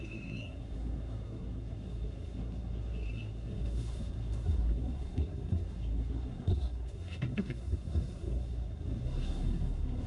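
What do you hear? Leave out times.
Car engine idling steadily, heard from inside the cabin as a low, even rumble, with a couple of light knocks.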